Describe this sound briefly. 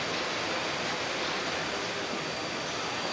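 Steady din of a large, busy exhibition hall: an even wash of noise from many people and machines, with no single sound standing out.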